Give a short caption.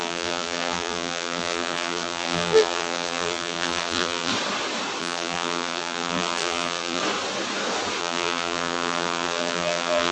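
Steady hiss of heavy rain, described as noisy, with a few faint clicks over it.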